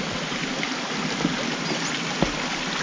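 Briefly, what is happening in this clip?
Small forest creek running steadily.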